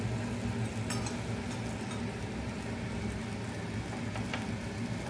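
Paneer cubes sizzling as they shallow-fry in oil on a flat pan, golden and just turned. A steady low hum runs underneath, and a steel spoon clicks lightly against the pan about a second in and a few times near the end.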